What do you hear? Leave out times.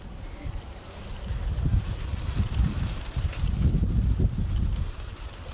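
Wind buffeting the microphone.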